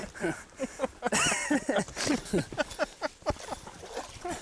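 Short, excited voices of men in the boat while a muskie is being fought at boatside; the sounds are indistinct and broken up, not full sentences.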